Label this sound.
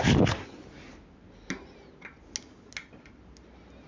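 bearing balls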